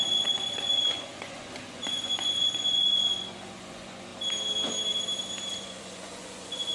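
A high, steady beeping tone repeating about every two and a half seconds, each beep lasting about a second and a half, over the steady drone of an engine running.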